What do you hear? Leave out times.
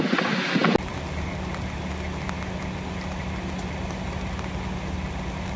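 Road traffic on a wet street.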